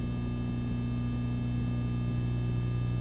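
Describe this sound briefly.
Steady low electrical hum, unchanging throughout, with nothing else heard.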